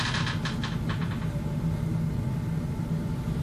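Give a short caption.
A person sitting down into an armchair from a walker.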